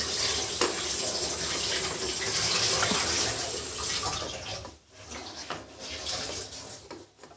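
Hairbrush bristles dragging through dry, curly hair close to the microphone: a steady rasping hiss for about four and a half seconds, then it stops and a few shorter separate strokes follow.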